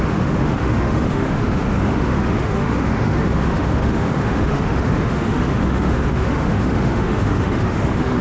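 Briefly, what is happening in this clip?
A large waterfall's steady rush of falling water, an even noise that does not change.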